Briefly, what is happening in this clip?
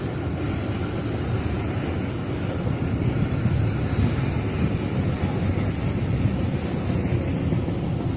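Freight trains rolling past on the tracks, a steady rumble and rattle of wagons on the rails.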